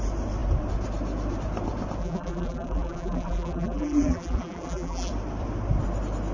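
Pencil shading on paper: a soft, steady scratching with a few louder strokes.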